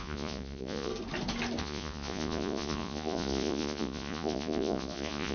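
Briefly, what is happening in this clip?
A flock of racing pigeons cooing continuously, many voices overlapping, with scattered sharp clicks of beaks pecking grain off the floor.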